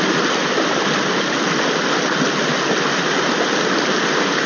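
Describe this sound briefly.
Shallow, stony mountain stream rushing over riffles: a steady noise of running water.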